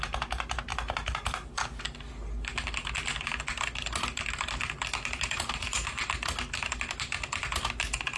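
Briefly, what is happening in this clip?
Fast typing on a K68 wireless mechanical keyboard.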